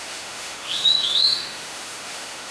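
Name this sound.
animal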